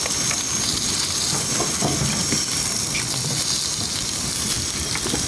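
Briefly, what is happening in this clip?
Eggs, sausages and bread sizzling in a ribbed cast iron grill pan on a portable gas stove: a steady frying hiss with a few light ticks.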